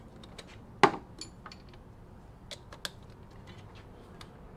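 Scattered metallic clicks and clinks of hand tools and bolts being handled during suspension work, the loudest a sharp knock about a second in.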